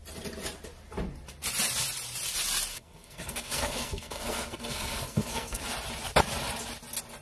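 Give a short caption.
Household handling sounds at a stainless-steel kitchen sink: scattered knocks and clatters of utensils and a metal bowl, with tap water running into the sink in the later part.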